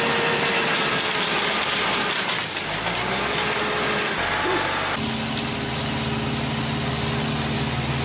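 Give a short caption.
Tractor engines running, heard in several clips joined by abrupt cuts.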